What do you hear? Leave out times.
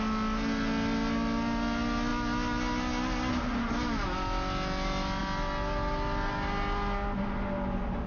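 Toyota 4A-GE four-cylinder race engine heard from inside the stripped, caged cabin, running hard under load with its pitch climbing slowly.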